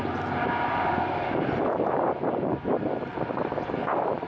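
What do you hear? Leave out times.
EMD SD39 diesel locomotive hauling a container freight train, its engine a steady low drone with a higher whine above it, growing a little louder as the train approaches.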